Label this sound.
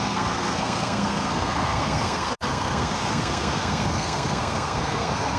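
engine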